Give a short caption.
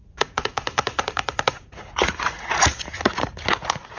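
Blemish-strip packaging being handled close to the microphone.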